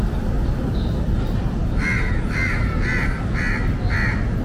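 A crow calling: a run of six harsh caws about half a second apart, starting about two seconds in, over a steady low rumble.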